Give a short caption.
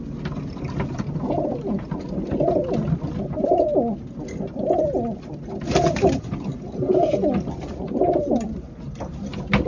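Domestic pigeons cooing in a wooden loft.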